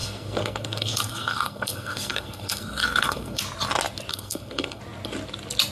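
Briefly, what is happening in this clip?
Dry slate pencil being bitten and chewed close to the microphone: many irregular, sharp crunches.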